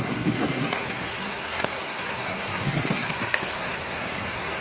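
Steady rushing hiss of a whitewater river running over rocks, with a few light wind bumps on the microphone near the middle.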